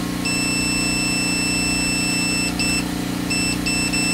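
Multimeter continuity beeper sounding a steady high beep as the test probes touch the potentiometer's terminal and resistance winding, signalling an electrical connection. Past the middle it cuts out and stutters on and off as the probe contact breaks and makes, then holds steady again.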